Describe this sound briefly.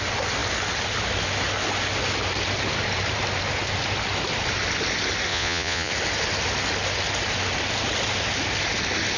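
Calm, shallow sea water washing and lapping gently at the shoreline, a steady, even noise.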